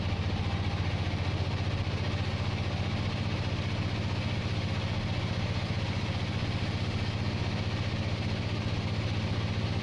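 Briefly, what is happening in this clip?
Large vertical band sawmill running steadily: a constant machine drone with a strong low hum and a hiss above it.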